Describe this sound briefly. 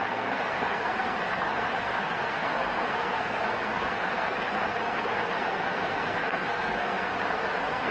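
Steady, unbroken rush of a rocky mountain creek: water splashing over stones right at the microphone, with a waterfall cascading just upstream.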